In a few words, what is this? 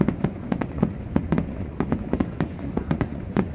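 fireworks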